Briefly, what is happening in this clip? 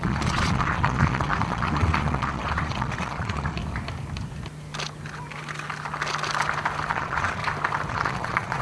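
Audience applauding as an award is presented, swelling and fading in waves.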